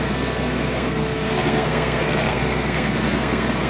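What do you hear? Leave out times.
Pressure washer running steadily, with the constant hiss of water blasting out of a 15-inch Surface Maxx surface cleaner's spinning spray bar onto concrete.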